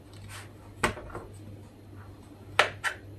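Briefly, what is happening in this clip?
Kitchen knife slicing fresh porcini mushroom and striking a plastic cutting board: about five sharp knocks.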